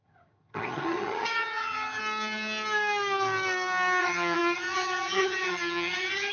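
Electric hand planer starting up about half a second in, its whine rising quickly, then running with a loud, steady, high-pitched whine as it bevels the edge of a plywood panel, the pitch wavering slightly under the cut.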